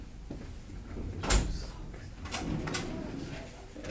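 A cabinet drawer or its door shutting with one loud knock about one and a half seconds in, followed by two lighter clicks.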